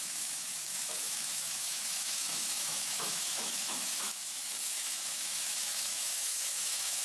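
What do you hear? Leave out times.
Chicken strips sizzling on a hot ridged grill pan as they are turned with chopsticks.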